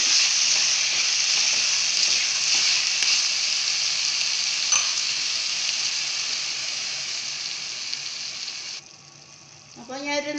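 Chopped vegetables sizzling as they fry in a pan and are stirred with a spatula: a steady sizzle that slowly weakens, with a single sharp click about halfway, then cuts off suddenly about nine seconds in.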